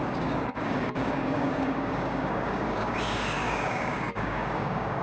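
Steady outdoor street ambience, a low traffic hum, with a short falling high whine about three and a half seconds in.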